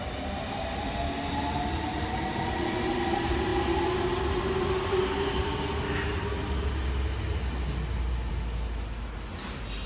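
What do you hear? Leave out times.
Senboku Rapid Railway 7000 series electric train accelerating away from a station, its Hitachi three-level IGBT VVVF inverter and traction motors giving several slowly rising whines over the rumble of wheels on rail.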